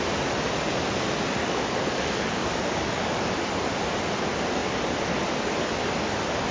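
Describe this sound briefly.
River water rushing over rocky shoals and ledges.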